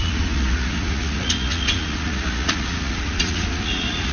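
A scattering of light metallic clinks and ticks from steel plates and utensils on a steel counter, some with a brief high ring, over a steady low background hum.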